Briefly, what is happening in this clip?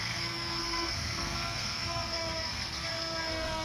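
A corded handheld electric power tool running steadily on a carved teak headboard panel, its motor whine dipping slightly in pitch now and then as it takes load.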